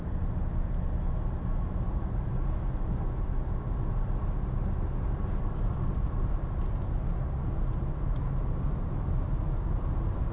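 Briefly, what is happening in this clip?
Cabin noise inside a DS7 Crossback 2.0 BlueHDi 180 driving at around 100–117 km/h: steady road and tyre rumble with the four-cylinder turbodiesel's drone.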